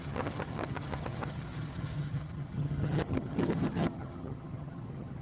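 Fireworks display played backwards: a quick run of crackling from bursting stars, then the rumble of a shell burst swelling up and cutting off suddenly about four seconds in, the reversed echo of the boom.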